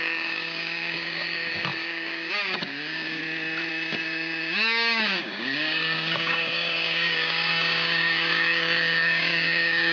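Nitro RC car's small two-stroke glow engine idling at a steady high pitch, blipped briefly about two seconds in and given a bigger rev, rising and falling back, around four and a half seconds in.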